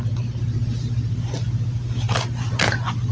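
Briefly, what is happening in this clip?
Plastic DVD cases handled and set down on carpet.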